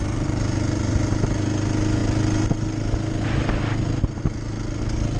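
Motorcycle engine running at a steady, low road speed, heard from on the bike as it rolls along a gravel lane.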